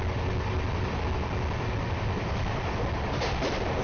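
Steady, loud low rumble and hiss of a moving vehicle, with a faint steady hum that stops about two seconds in and a few light clicks near the end.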